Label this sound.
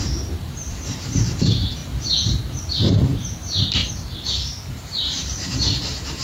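bird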